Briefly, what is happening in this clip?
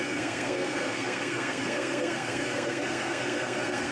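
MakerBot Replicator 2 3D printer running mid-print: its stepper motors drive the extruder head back and forth with a fluttering buzz, over a constant whine and hiss from the extruder's cooling fan.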